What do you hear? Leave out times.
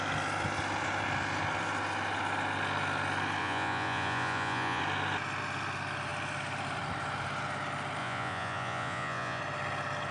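Ford 4000 tractor's engine running steadily and working hard under the weight of a heavily overloaded sugarcane trolley.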